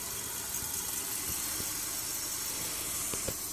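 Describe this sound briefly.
Car engine idling steadily, with a couple of light clicks as the jumper cable clamps are handled.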